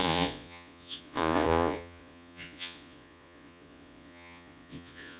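Hammer taps on a metal pin punch driving a knurled pin out of a gas blowback magazine's valve assembly: two pairs of sharp metallic taps about a second and a half apart, the first ringing briefly with a high tone. A few light clicks of the small metal parts being handled follow.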